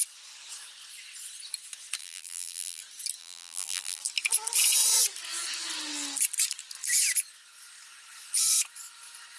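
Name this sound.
blowtorch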